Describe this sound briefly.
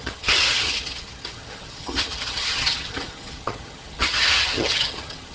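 Broom bristles brushing across the floor in a handful of soft, irregular swishes, sweeping a scrunched-up paper ball back and forth.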